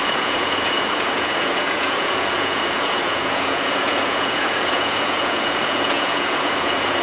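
Steady background hiss with a faint, constant high-pitched whine running through it.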